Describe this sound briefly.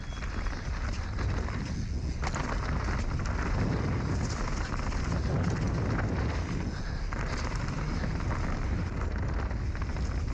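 Mountain bike descending a rocky dirt trail at speed: tyres rolling over dirt and stones and the bike rattling over bumps, with wind rumbling on the microphone.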